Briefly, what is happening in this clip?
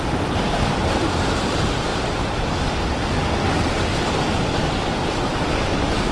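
Continuous wash of waves and surf mixed with wind buffeting the microphone.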